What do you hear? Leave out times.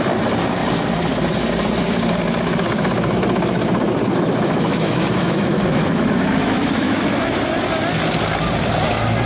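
Large military transport helicopter flying low: steady rotor and turbine engine noise, with wind buffeting the microphone.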